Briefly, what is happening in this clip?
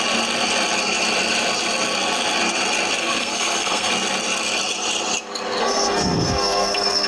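Metal lathe drilling a casting with a 10.5 mm twist drill fed from the tailstock chuck, a steady grinding cut run at reduced speed and heavier feed to stop vibration.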